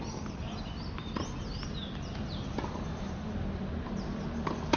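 Tennis ball bounced on a hard court a couple of times before a serve, then a sharp racket strike on the serve near the end, the loudest sound. Birds chirp repeatedly over a steady low rumble.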